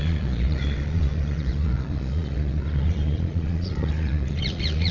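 Birds chirping over a steady low background hum, with a quick run of short, high repeated notes, about seven a second, near the end.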